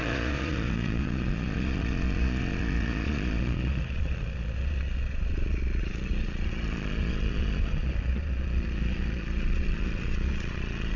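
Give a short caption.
Four-stroke enduro motorcycle engine under way.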